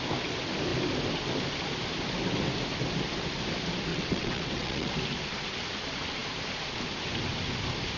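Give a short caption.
Steady rain falling.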